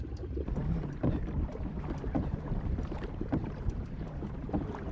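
Kayak under way on open water, a sharp knock about once a second with each propulsion stroke, over a steady rumble of wind on the microphone and water.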